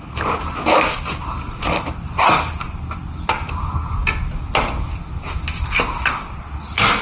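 Hand tools working on a motorcycle's shifter linkage: scattered metal clicks and knocks, then a quick run of sharp clicks near the end.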